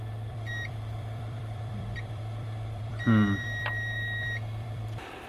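Multimeter in continuity mode beeping as its probes touch the board's display line: a few short beeps, then one long beep about three seconds in. The beep means a path to ground, so the line is still shorted after two capacitors and the chestnut came off. A short vocal sound comes with the long beep, over a steady low hum that stops near the end.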